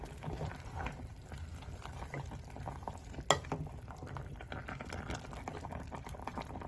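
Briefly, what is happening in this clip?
Pork kimchi stew boiling in a stainless steel pot, a steady bubbling, with a few sharp knocks scattered through.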